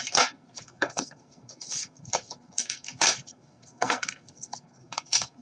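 Plastic packaging crinkling and tearing as it is pulled open by hand, in a string of irregular sharp crackles.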